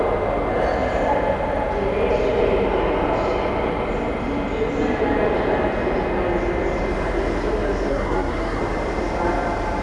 Frankfurt (Main) Hauptbahnhof, Gleis - 27. März 2020 Gleis 18
Actually the recorded platform also last week was 18. While on the 20th of march an anouncement is to be heard that the train to Bruessels does not leave, there is nothing today. The train is still in the schedule, but it is not anounced anymore. Just silence. What is to be heard are the anouncements for regional trains, in this case to Wächtersbach. The microphone walks through a tunnel to a different platform (11).